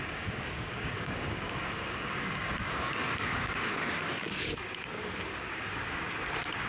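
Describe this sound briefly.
Outdoor roadside sound with faint voices in the background.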